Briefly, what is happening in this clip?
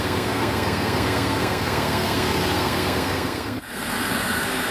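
Band sawmill running steadily, a continuous loud machine drone.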